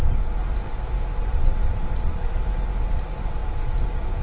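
Computer mouse clicking: four short, sharp clicks about a second apart, over a low steady hum.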